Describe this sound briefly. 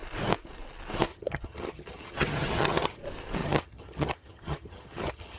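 Compacted frozen shaved ice being bitten and chewed: a dense, continuous run of crisp crunches, one after another with no pause.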